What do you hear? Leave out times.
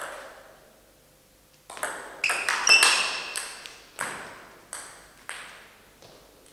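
Table tennis ball clicking off rackets and the table in several short rallies, quick series of sharp ticks separated by pauses.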